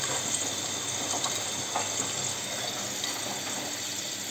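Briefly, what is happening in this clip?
Miele W 2105 front-loading washing machine filling for the rinse with its spray-fill: water spraying into the drum onto the laundry, a steady rush with scattered splashes.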